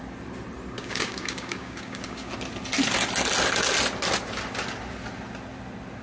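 Plastic bag of shredded cheese crinkling and rustling as it is handled, in a short spell about a second in and a louder, denser one from about three seconds in.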